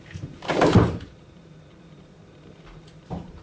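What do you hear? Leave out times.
A wooden chair pulled out from a table and sat in.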